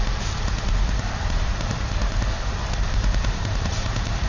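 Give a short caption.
Steady background hiss with a low hum: the room tone picked up by a desktop recording microphone.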